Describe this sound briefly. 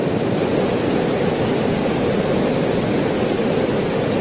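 Shallow river rushing over rocks in rapids: a steady rush of water with no let-up.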